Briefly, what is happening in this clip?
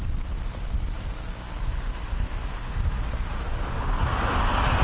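Wind buffeting the camera microphone.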